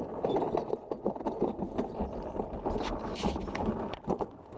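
Toboggan cart rolling along its steel track, its wheels rattling and clattering with many small clicks and knocks as it is drawn onto the chain-driven lift. There is a brief louder scraping hiss about three and a half seconds in.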